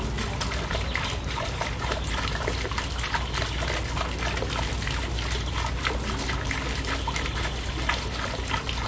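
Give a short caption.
Small fountain trickling into a stone pond: a steady, gentle splashing of falling water with fine patters of drops.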